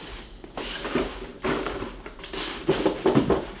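A cardboard shoebox being handled and its lid lifted off: scattered light knocks and rustles of cardboard.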